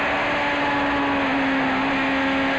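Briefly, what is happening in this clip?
Racing car engine heard from inside the cockpit, held at high revs with gentle rises and falls through the bends and a brief dip late on, under steady wind and tyre noise.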